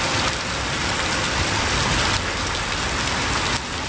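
Heavy rain pouring onto wet pavement: a loud, steady hiss of countless drops splashing.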